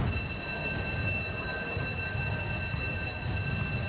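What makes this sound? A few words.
buzzer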